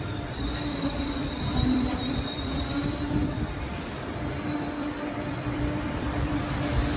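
Train rolling past with a steady high-pitched wheel squeal over the rumble of wheels and cars, and a lower steady hum underneath.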